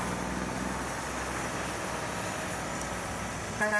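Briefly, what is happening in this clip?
Heavy diesel trucks, Kenworth and Freightliner prime movers, driving past one after another in a convoy.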